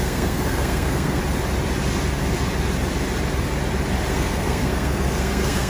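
Steady rushing hiss from a fire hose wetting down a burned car's engine compartment, over the low, even drone of a running engine.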